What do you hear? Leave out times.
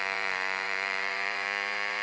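1948 ED 2cc Competition Special model diesel engine running at about 6,000 RPM, turning a 10x6 propeller.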